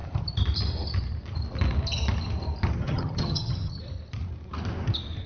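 Pickup basketball on an indoor sports-hall floor: sneakers squeaking sharply in short repeated chirps as players cut and stop, with footfalls and the ball bouncing, echoing in the hall.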